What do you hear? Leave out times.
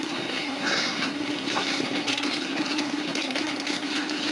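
Plastic zip-top bag crinkling and rustling in hands as a folded wet paper napkin is worked inside it.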